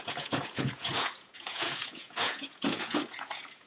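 Plastic packaging wrap crinkling and rustling as it is cut and pulled off with a knife, in irregular short bursts.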